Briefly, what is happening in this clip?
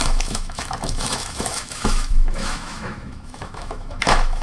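A hockey card mega box being torn open by hand and its foil pack wrappers ripped and crinkled, in irregular rips and rustles.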